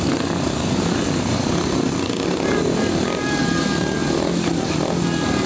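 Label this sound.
motorcycle engine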